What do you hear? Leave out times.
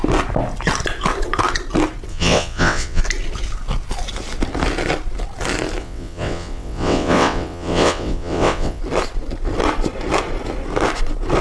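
Biting and chewing soft frozen ice balls coated in green barley powder: a steady stream of crunches and crackles.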